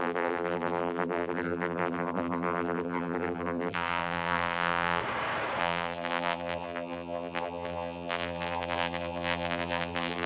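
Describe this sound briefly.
Twin turbofan jet engines of a Cessna UC-35A Citation Ultra at takeoff power as it rolls and climbs away, with a high whine slowly falling in pitch.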